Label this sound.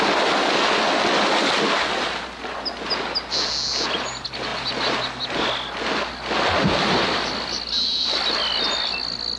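water splashing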